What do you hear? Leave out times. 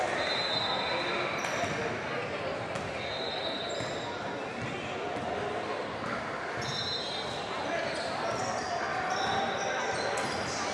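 Basketball game in a gym: the ball bouncing, sneakers squeaking several times on the hardwood floor, and spectators talking, all echoing in the large hall.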